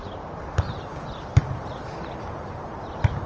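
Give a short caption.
A ball bouncing on a hard indoor court floor: about five sharp thumps at irregular intervals, with faint short high squeaks between them over steady hall noise.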